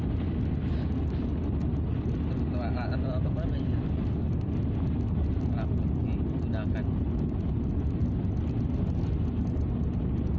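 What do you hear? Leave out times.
Steady low rumble of a car's engine and tyres on a rough asphalt road, heard from inside the moving car's cabin.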